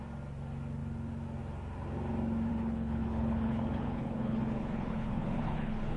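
A steady low mechanical hum made of several held tones, growing louder about two and a half seconds in.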